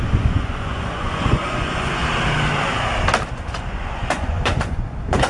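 Wind rumbling on the microphone over a steady outdoor hiss, which fades about halfway through. A string of sharp clicks and knocks follows in the last few seconds.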